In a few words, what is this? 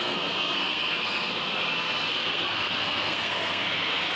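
jet engine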